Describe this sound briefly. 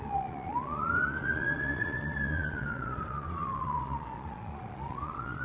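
Emergency-vehicle siren on a wail cycle.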